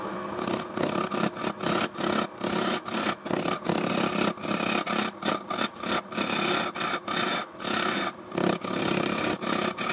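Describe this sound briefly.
A hand chisel cutting a wooden blank spinning on a belt-driven woodturning lathe: a continuous rasping scrape, broken by many brief gaps as the tool's contact varies.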